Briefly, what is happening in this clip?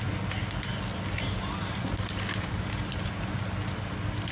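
A sheet of paper being folded by hand into a paper airplane: irregular crinkles and short crisp clicks as the folds are pressed and creased, over a steady low hum.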